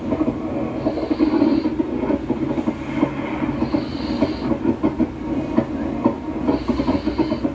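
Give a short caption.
Fireworks bursting and crackling in dense, rapid succession, a continuous rattle of small pops, heard through a television's speakers.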